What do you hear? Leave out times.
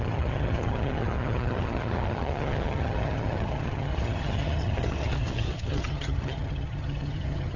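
Steady low rumble of wind and tyre noise from riding a Brompton folding bicycle, with scattered light clicks throughout.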